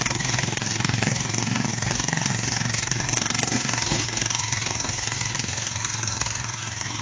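An engine running steadily at an even speed, with a low rumbling pulse.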